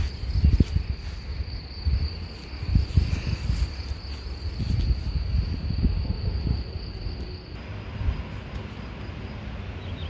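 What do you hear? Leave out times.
Insects chirring in one steady high note, over irregular low rumbles of wind on the microphone.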